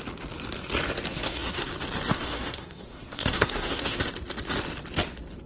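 Plastic bag crinkling and rustling as it is handled to mix the seasoned flour inside, with a short lull about two and a half seconds in.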